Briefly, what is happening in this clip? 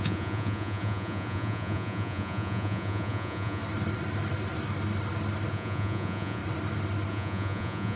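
Steady low machine hum in a small room, with a few brief soft noises over it.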